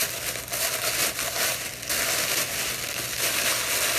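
Wrapping crinkling and crackling continuously as a gift is unwrapped by hand.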